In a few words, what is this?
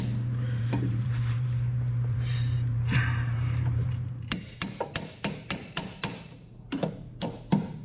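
hammer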